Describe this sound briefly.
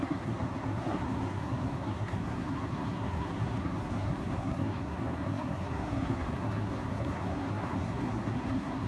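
Engine of a large wood chipper running steadily, a continuous even drone with no distinct strikes or bursts.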